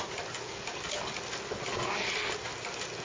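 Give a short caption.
A 1910s Junghans wall-clock movement, out of its case, running its works with a fast, dense mechanical ticking.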